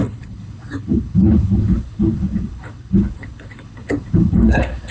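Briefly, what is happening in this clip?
Small nail scissors snipping and tugging at cord binding wrapped round a wooden gun stock: faint, scattered handling sounds.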